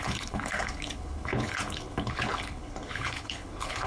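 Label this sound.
food mixing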